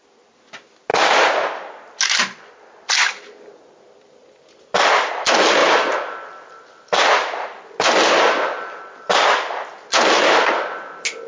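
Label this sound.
rifle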